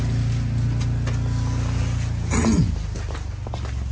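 A person coughs, then a steady low mechanical hum runs on. A little past halfway a short, loud sound drops sharply in pitch.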